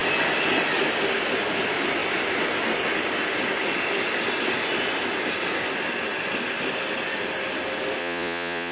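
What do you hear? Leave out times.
ÖBB Nightjet night-train coaches rolling past on the rails with a steady rumble of wheels.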